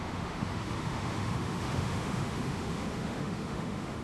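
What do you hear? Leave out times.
Steady outdoor ambient noise.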